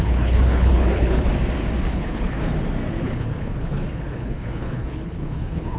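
Steady road traffic noise from the street, with a low rumble that is loudest in the first second and a half and then eases off, like a vehicle going past.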